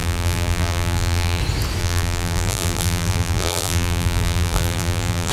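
Outdoor ambience: a steady low rumble with a few brief rustles, the loudest about three and a half seconds in.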